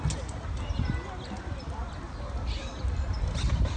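Outdoor ambience: a low rumble of wind on the phone's microphone, with faint distant voices and a few heavier buffets near the end.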